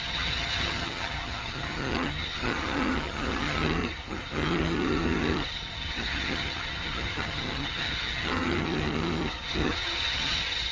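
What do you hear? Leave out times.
Yamaha motocross bike's four-stroke engine at full race pace, revving hard and backing off again and again, its pitch climbing and dropping with the throttle and gear changes. Wind rumbles steadily on the microphone.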